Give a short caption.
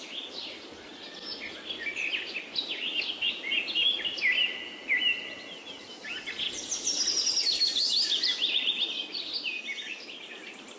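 Several birds chirping and singing.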